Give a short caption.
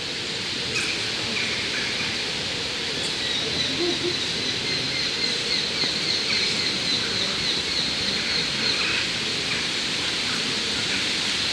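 A bird calling a long run of short, high repeated notes over a steady outdoor hiss of wind and leaves.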